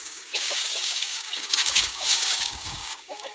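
Dry fallen leaves crunching and rustling underfoot for a couple of seconds, with chickens clucking. Near the end a fowl starts a steady, held call.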